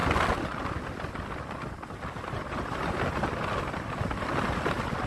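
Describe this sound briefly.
Gusty wind from a hurricane's outer bands buffeting the microphone, with ocean surf breaking underneath. The rush rises and falls unevenly as the gusts come and go.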